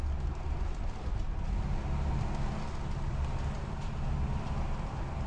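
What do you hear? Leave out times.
Motorhome driving on the highway, heard from inside the cab: a steady low drone of engine and road noise.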